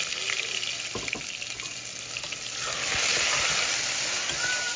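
Freshly added onion, green chilli, ginger and garlic paste sizzling loudly in hot oil in a pressure cooker, stirred with a steel ladle that knocks against the pot a couple of times about half a second in. The sizzle grows louder about two and a half seconds in as the paste is fried toward golden brown for the tadka.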